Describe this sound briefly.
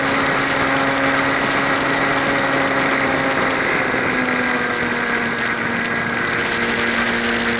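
Model flying wing's motor and propeller running steadily on its onboard camera microphone.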